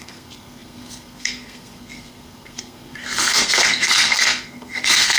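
Cord of a model nitro engine's recoil pull starter being drawn out, giving a rapid rasping ratchet of fine clicks twice, starting about three seconds in and again about a second and a half later.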